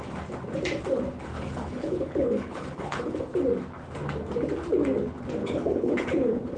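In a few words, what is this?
pigeon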